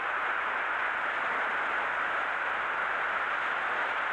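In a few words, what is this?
surf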